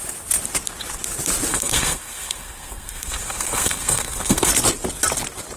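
Folding camp chairs being pulled out of an RV storage compartment: fabric rustling and metal frames clicking and knocking. The louder knocks come about two seconds in and again near the two-thirds mark.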